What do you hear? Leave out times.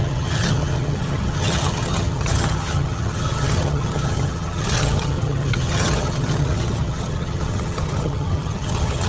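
Husqvarna Automower robotic lawn mower driving over grass and dry fallen leaves: a steady low hum with irregular crackling of leaves under its wheels and blades.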